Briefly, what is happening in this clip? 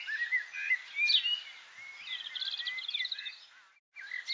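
Birds chirping and twittering: short calls and quick up-and-down whistles.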